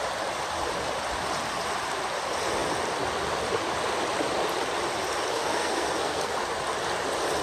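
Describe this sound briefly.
The Lower Deschutes River rushing, a steady, even hiss of moving water.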